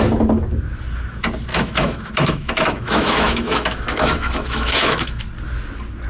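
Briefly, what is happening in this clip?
Plastic front panel and air filters of a Fujitsu wall-mounted mini-split indoor unit being opened and handled: a run of plastic clicks and knocks.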